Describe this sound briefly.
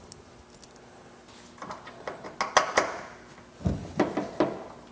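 Handling noise from fitting a plastic mud flap by hand: scattered clicks and taps of the flap against the wheel well and of small mounting screws in the hand.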